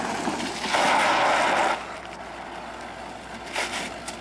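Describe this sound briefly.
Car sounds in a gravel lot.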